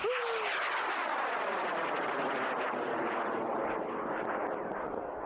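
High-power solid-fuel rocket motor burning as the rocket climbs: a loud rushing roar that comes in suddenly, holds steady with sweeping tones in it, and fades near the end.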